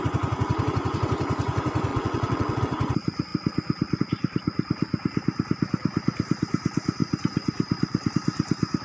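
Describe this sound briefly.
Small engine running with an even, rapid beat and a steady high whine.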